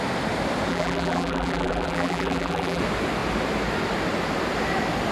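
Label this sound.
waterfall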